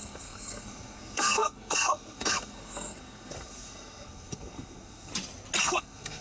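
A person coughing in short fits: three sharp coughs about a second in, then two more near the end.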